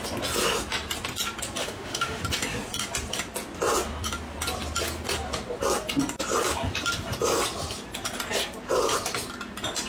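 Spoons clinking against glass cups of soup and chopsticks tapping on a plate, with repeated short slurping and chewing sounds of people eating.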